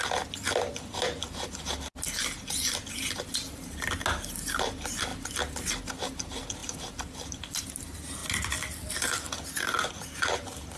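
A person biting into and chewing wet chalk: a run of irregular crisp crunches and wet mouth clicks, thickest near the start and again near the end.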